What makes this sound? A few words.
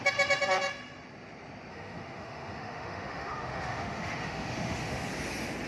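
vehicle horn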